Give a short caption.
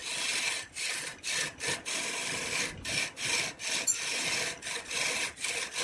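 Turning chisel cutting into a spinning wood blank on a wood lathe: a steady scraping hiss of wood shavings being cut away. It breaks off briefly many times.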